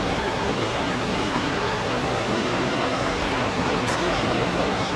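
Steady, even rushing hiss with no change in pitch or level.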